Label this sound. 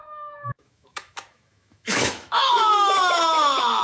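dog howl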